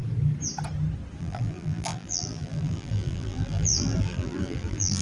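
A small bird calling, one short high falling chirp repeated about every second or so over a steady low rumble. There are a few faint clicks and a brief rustle near the end.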